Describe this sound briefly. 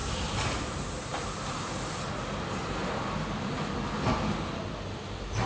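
Detergent powder packing machine running.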